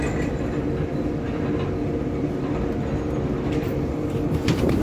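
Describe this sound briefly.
Fixed-grip quad chairlift's station machinery running with a steady mechanical hum, with a few sharp clicks and knocks as chairs pass through the station.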